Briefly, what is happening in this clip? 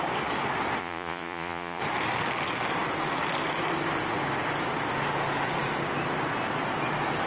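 Passenger train rolling away along the track: a steady rumble of coach wheels on the rails.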